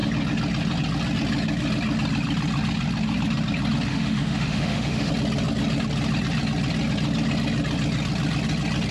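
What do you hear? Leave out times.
A Formula speed boat's inboard engine idling steadily, its exhaust running out through the transom outlets with exhaust water splashing beneath them.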